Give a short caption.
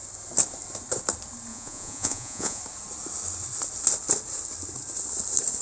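Bubble-wrap packaging rustling and crinkling as it is cut with scissors and pulled off a cardboard box, with irregular sharp crackles and snips.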